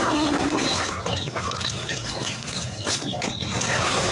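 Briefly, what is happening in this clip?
Backyard chickens clucking.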